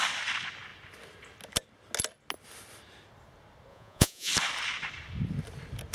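Two shots from a .243 Browning X-Bolt bolt-action rifle fitted with a Wildcat Evolution sound moderator, about four seconds apart, each a sharp crack followed by about a second of fading echo. Between and after the shots come a few short metallic clicks as the bolt is worked to chamber the next round.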